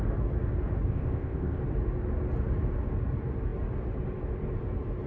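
Steady low road noise inside a car's cabin at freeway speed, with a faint steady hum running under it.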